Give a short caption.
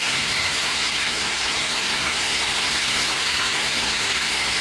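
Chicken pieces deep-frying in hot peanut oil in a pot: a steady sizzle, with a couple of faint clicks.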